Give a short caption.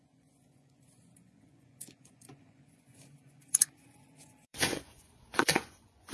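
A craft knife shaving flakes off a dry clay stick, with faint scrapes and small crackles.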